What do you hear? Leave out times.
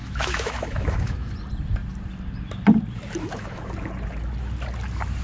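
Paddle strokes splashing and dripping in the water beside an Old Town Penobscot 164 canoe, over a steady low rumble of wind on the microphone.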